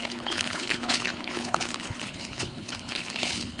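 Plastic wrappers of pantiliner packs crinkling and rustling as they are handled and shifted in a box, in a run of small irregular crackles.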